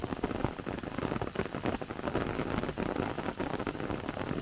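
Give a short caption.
Steady rain: a dense, continuous patter of drops striking an open umbrella held just overhead.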